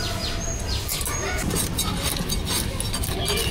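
Scales being scraped off a small bata fish against the blade of a boti, the upright curved blade of a Bengali floor cutter: a quick, irregular run of light scratchy clicks.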